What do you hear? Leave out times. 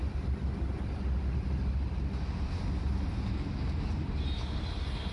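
Auto-rickshaw's small engine running with a steady low rumble as it drives through traffic, with wind and road noise.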